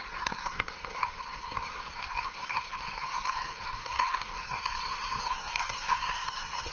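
Heavy rain pelting down on shallow water and mud, a dense steady hiss of drops.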